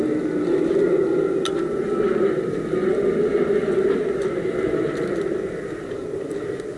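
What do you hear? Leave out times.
A player moves through dense undergrowth.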